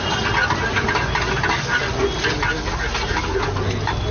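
Food sizzling in a frying pan over a gas burner, with frequent clinks and scrapes of metal spatulas against the pan as the pieces are turned.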